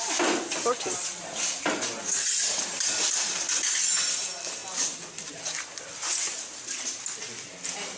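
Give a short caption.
Rapier blades clashing during a sparring bout.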